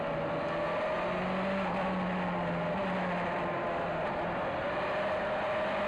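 A race car's engine running hard at high revs, heard through an onboard camera with wind and road noise. Its pitch holds fairly steady, sags a little past the middle and climbs again near the end.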